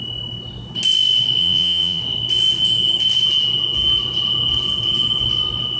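Small metal bell struck about a second in, ringing on with a steady high, pure tone that barely fades. It sounds at the close of final relaxation, as the signal to come out of it.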